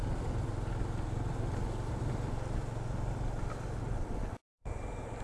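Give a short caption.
Motorcycle cruising at speed: wind rushing over the microphone over the steady low drone of the bike's engine and tyres.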